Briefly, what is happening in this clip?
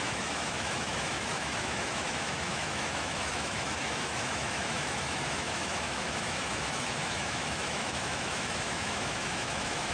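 Steady heavy rain falling on a street.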